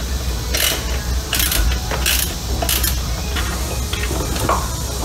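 Hand ratchet wrench clicking in short bursts, about one a second at first and then more sparsely, as a small bolt on the belt tensioner is undone.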